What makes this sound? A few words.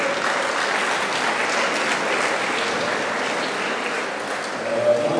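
applause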